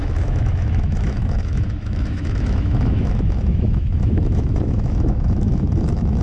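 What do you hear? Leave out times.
Wind buffeting the microphone during a mountain bike ride, over the steady noise of knobby tyres rolling on a dirt trail and the bike rattling over bumps.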